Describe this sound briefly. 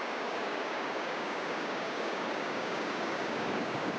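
Heavy storm surf breaking and washing up a beach in a nor'easter: a continuous, loud wash of noise.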